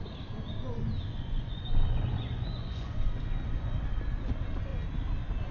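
Roadside ambience: a steady low rumble of distant traffic, with faint high chirps over it.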